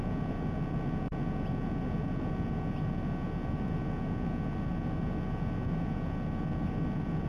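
Steady low noise with several faint, constant whine tones over it: the background hum and hiss of a live nest-camera microphone. It drops out for an instant about a second in.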